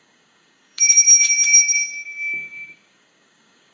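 A small bell rung in a quick run of about six strikes, its ringing dying away over the next second. A short low hum comes in as the ringing fades.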